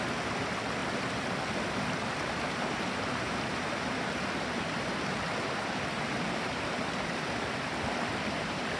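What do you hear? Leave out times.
Clear, shallow creek burbling over and between stones, with water spilling over low rock ledges in a steady, even rush.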